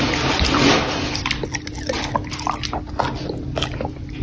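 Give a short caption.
Belgian Malinois chewing a tangerine: faint, irregular wet smacks and clicks of its jaws.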